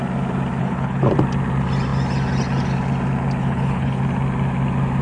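Small boat's motor running steadily with a low, even hum.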